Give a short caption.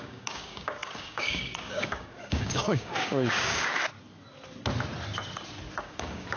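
Celluloid-type table tennis ball clicking back and forth between rubber-faced bats and the table in quick rallies, with brief pauses between points.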